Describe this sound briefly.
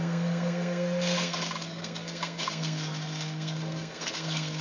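A sharp click.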